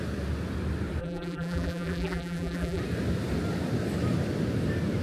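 Surf washing onto a sandy beach: a steady rushing noise, with wind rumbling on the microphone.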